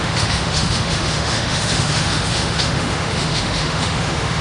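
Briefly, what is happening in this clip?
Small birds chirping repeatedly in short high calls over a steady low hum.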